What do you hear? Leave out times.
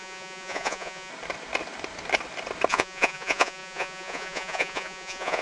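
Dog chewing on a plastic drink bottle: irregular crackling and clicking of the plastic over a steady hiss.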